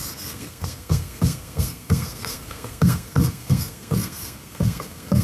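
Marker pen writing on a whiteboard: about a dozen faint, short, irregular strokes.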